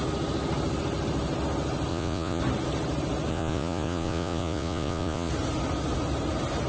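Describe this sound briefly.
Steady mechanical drone of workshop machinery, a low hum with a fainter high whine over even noise.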